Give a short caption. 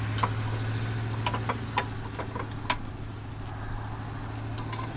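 Metal clinks and clicks of the steel pin and red safety brace on a Cat 265 compact track loader's lift arm as the brace is pinned back up in its stowed position. Underneath is a low steady hum of the machine running.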